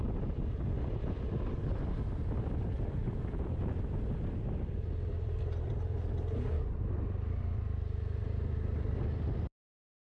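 Motorcycle engine running at steady revs under heavy wind noise on the camera microphone, cutting off abruptly about a second before the end.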